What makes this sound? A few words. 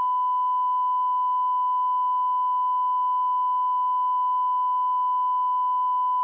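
test tone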